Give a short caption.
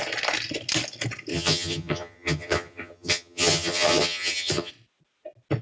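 A cardboard box of 2014 Panini Elite football card packs being opened and its wrapped packs pulled out and stacked on a table. The sound is irregular crinkling, rustling and tearing of cardboard and pack wrappers.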